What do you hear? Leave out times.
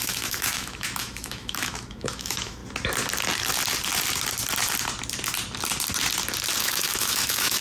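Clear plastic bag crinkling as it is handled and turned in the hands, a bag of rolled-up diamond painting drill packets.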